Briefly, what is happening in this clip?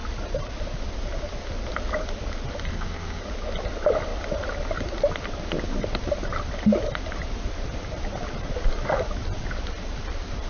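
Muffled underwater sound from a camera in a waterproof housing: a steady low rumble with faint gurgles and scattered short clicks.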